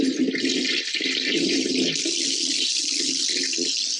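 Water running steadily.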